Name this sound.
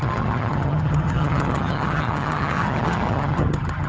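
road traffic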